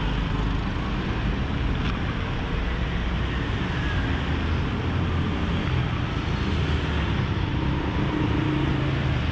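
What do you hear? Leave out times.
Busy city street traffic: a steady wash of passing vehicle engines and tyre noise, with scattered voices.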